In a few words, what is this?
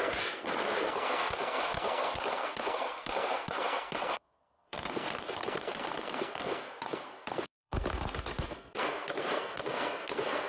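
gunfire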